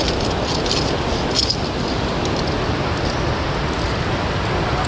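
A few sharp metallic clinks in the first two seconds, carabiners and lanyard gear knocking on the via ferrata's steel safety cable, over a steady rushing noise.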